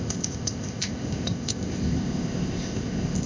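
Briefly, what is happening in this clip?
Aluminium foil tape crinkling and crackling between the fingers as it is handled and folded against a metal reballing stencil.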